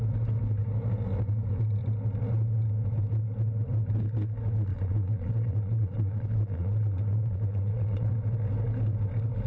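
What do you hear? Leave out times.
Steady low rumble of a bicycle rolling over city pavement, picked up through a handlebar-mounted GoPro Hero 2, with the noise of buses and cars in street traffic around it.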